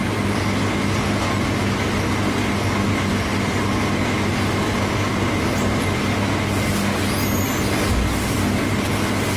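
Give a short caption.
Steady low machine hum.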